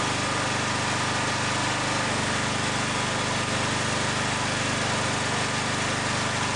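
Honda EM4500S generator's engine running steadily at its governed speed, with an electrical load applied to test the governor setting.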